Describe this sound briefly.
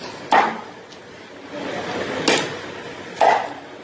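A heavy curved chopping blade striking raw green mangoes on a wooden board, cutting them into pickle pieces.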